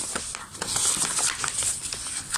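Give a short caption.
A sheet of A5 copy paper rustling and crackling as hands fold it and press the creases flat. It makes a continuous run of crisp scrapes and small taps.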